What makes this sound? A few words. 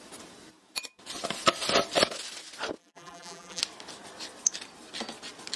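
spoon and bowl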